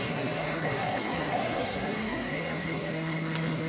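Steady low hum and hiss of a large hall's room noise, with faint voices in the background.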